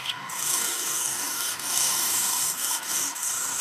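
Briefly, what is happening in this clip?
Long-handled turning tool cutting into a wooden spindle spinning on a lathe: a continuous rasping scrape that pulses in loudness as the tool bites and eases off, throwing a stream of shavings.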